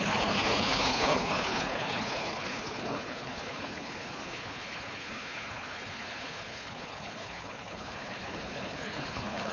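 Traffic passing on a wet road: a steady tyre hiss, loudest in the first couple of seconds and slowly fading.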